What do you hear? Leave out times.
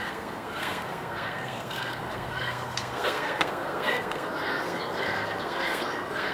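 Birds chirping over and over in the background, short repeated notes with no break.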